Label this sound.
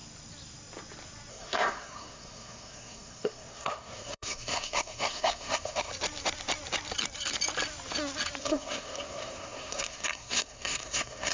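water splashing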